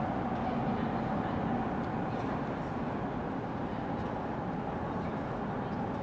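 Steady rumble of a metro train running out of sight in the tunnels of an underground station.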